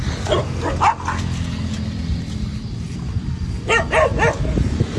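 A dog trapped in a drainage channel, barking and yelping: a few short barks about half a second to a second in, and another quick run of them near four seconds in, over a steady low rumble.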